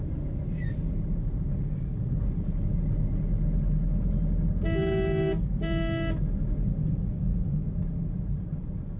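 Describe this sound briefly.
Low, steady rumble of a vehicle driving over a rough, potholed road.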